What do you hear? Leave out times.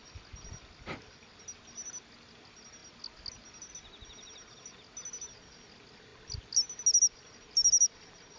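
Japanese pine crickets (matsumushi) calling.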